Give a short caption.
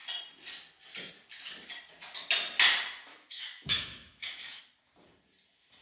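Irregular clinks, taps and short scrapes of ceramic wall tiles being pressed and adjusted by hand into tile adhesive, tile knocking against tile and against a small hand tool.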